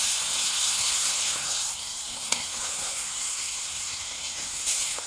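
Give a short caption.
Pork belly pieces with spice paste sizzling in a large metal wok as they fry in their own fat, turned now and then with a metal spatula.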